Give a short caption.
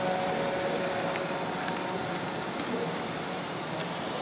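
Model train running along the track, heard from on board: a steady rolling rush of the wheels and motor.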